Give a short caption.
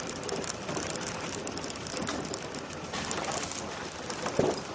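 Off-road vehicle driving slowly along a bumpy dirt track: a steady noisy rattle and rumble.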